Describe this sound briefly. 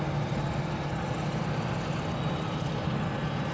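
Claas Jaguar 970 forage harvester's MAN V8 engine running steadily under load while it chops sorghum, mixed with the engine of the tractor pulling the trailer alongside.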